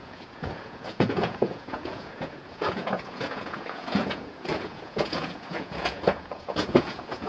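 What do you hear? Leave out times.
Footsteps crunching and scuffing over loose rock and gravel on a mine tunnel floor: an irregular series of crunches.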